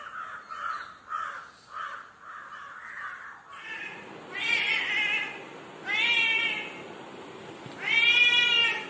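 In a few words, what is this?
cat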